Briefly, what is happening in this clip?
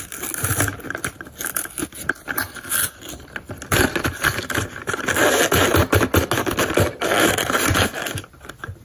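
Cardboard backing of a Hot Wheels blister pack being torn and peeled away from its plastic blister, with crackling and crinkling of the plastic, in irregular bursts with short pauses between.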